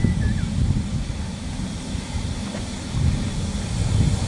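Ex-British Army 0-6-0 saddle tank steam locomotive working at the head of the train, heard from the coach behind it: a steady hiss of steam over a low, uneven rumble.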